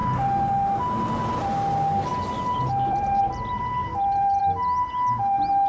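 Japanese ambulance's two-tone siren sounding its alternating high-low "pii-poo" call, each tone held a little over half a second, over the ambulance's engine and road noise.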